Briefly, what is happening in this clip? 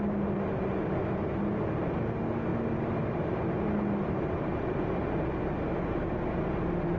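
Renault PR112 city bus's diesel drivetrain heard from inside the cabin, pulling along steadily.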